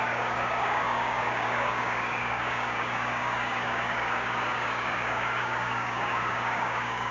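Studio audience applauding steadily, over a low electrical hum from the old recording.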